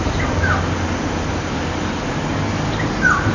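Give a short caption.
Short animal calls, each sliding down in pitch.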